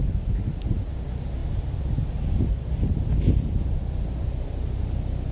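Wind buffeting the microphone: a steady, uneven low rumble with no other clear sound.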